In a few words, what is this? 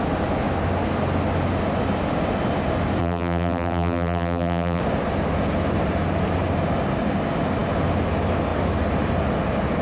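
ship engine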